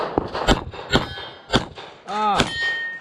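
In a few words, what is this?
pistol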